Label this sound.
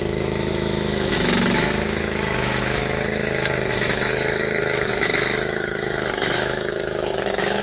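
engine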